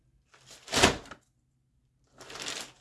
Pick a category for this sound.
Sound effects > Objects / House appliances